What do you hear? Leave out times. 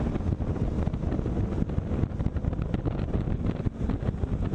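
KTM motorcycle engine running under way, its pitch rising and falling as the throttle is opened and closed, under heavy wind noise on the microphone.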